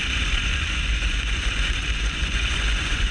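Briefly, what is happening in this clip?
Bass boat running fast across open water: loud wind rush on the microphone over the outboard motor.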